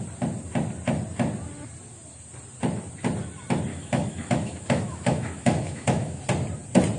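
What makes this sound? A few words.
tool strikes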